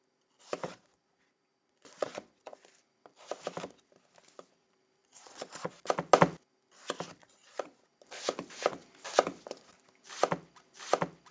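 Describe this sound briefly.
Metal vegetable peeler scraping the skin off a lotus root.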